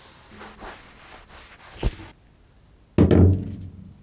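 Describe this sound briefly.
Cotton towel rubbing over the cured epoxy coat of a baseball bat in quick repeated strokes, buffing the surface.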